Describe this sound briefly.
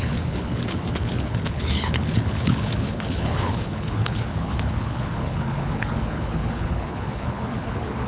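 Crickets chirping in a steady, high-pitched chorus over a low outdoor rumble.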